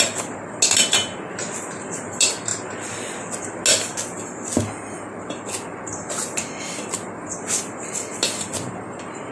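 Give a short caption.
Metal kitchen utensils clinking and knocking against cookware during paratha preparation.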